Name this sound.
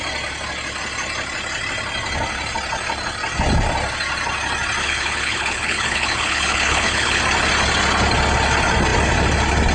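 truck engine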